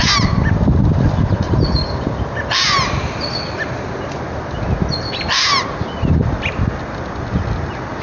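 Red fox barking three times, a couple of seconds apart, each bark a short high call that falls sharply in pitch. Low rumbling noise runs underneath.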